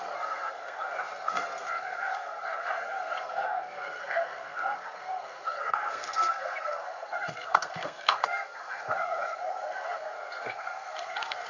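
A large flock of snow geese calling continuously, many high honks overlapping into one steady chorus, with a few brief knocks in the middle.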